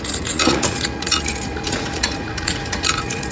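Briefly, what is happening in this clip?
Coins being fed one by one into a ticket vending machine's coin slot.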